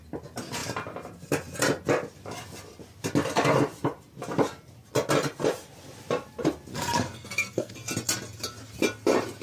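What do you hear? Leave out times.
Hollow clay bricks clinking and knocking against one another as they are set down one by one and laid edge to edge on a floor, in irregular sharp clacks.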